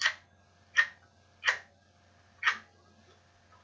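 A wooden match struck against the side of its matchbox four times in about two and a half seconds, each strike a short scratch.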